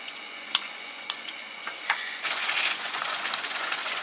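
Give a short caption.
Braised chicken in sauce sizzling in a frying pan as vegetables are tipped in and stirred with a wooden spoon.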